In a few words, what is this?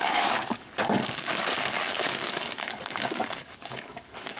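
foil bag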